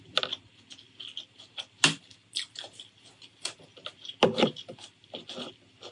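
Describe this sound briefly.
Close-miked chewing and wet mouth sounds of someone eating spicy beef and beef tripe curry.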